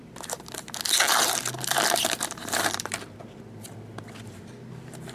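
Foil trading-card pack wrapper being torn open and crinkled, in a few loud crackling bursts from about half a second in to halfway through, followed by soft handling of the cards.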